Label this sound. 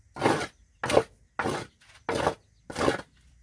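scraping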